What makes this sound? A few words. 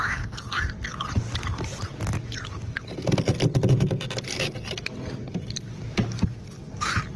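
spoon scraping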